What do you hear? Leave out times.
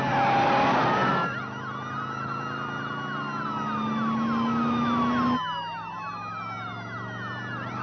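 Many police car sirens wailing at once, their rising and falling tones overlapping, over the running engines of the cars.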